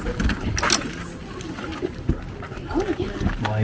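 Voices talking in the background, with a few light clicks and knocks as the homebuilt wooden camper's side door is unlatched and opened.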